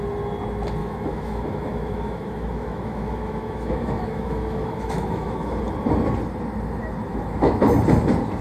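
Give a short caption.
A train running slowly over curved track as it reverses through a switchback, heard from inside the car.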